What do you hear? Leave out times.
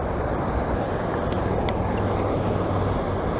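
Steady rushing of water from a small rock waterfall spilling into a pond, with a few sharp clicks now and then from the fishing rod and reel being handled.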